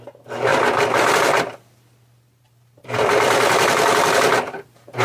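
Brother overlock serger stitching and trimming fabric in three runs: about a second and a half, then a longer run of about a second and a half from around two and a half seconds in, then a short burst at the end, with a fast, even stitching rhythm and short pauses between as the fabric is repositioned.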